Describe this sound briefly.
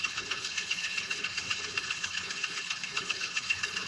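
A two-wheel walking tractor's single-cylinder diesel engine idling with a fast, even knocking beat.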